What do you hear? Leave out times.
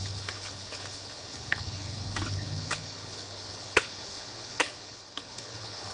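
Scattered light clicks and ticks as stripped copper wire and its peeled insulation are handled, over a steady low hum and a steady high hiss.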